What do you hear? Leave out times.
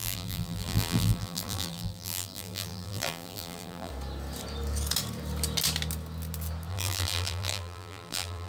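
Plastic-wrapped strand of small gold beads being handled, with light rustling and scattered small clicks, and a snip of scissors cutting the strand.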